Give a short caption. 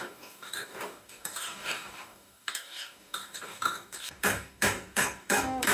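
Metal spoon stirring food in a pressure cooker pot, clinking and scraping against the metal, with a faint sizzle.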